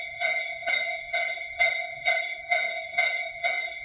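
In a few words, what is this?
crossing bell, train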